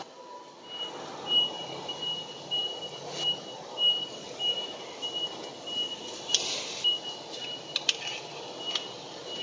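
A high-pitched beeping, about two beeps a second, starts about a second in and keeps an even rhythm. A few sharp clicks and a brief rustle come in the second half.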